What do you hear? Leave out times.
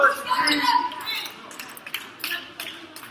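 A basketball bouncing on a hardwood gym floor, with voices of players and spectators calling out around it.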